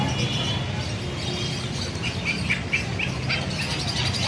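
Short high-pitched animal chirps, a quick run of them about halfway through, over a steady low background hum of the pet shop.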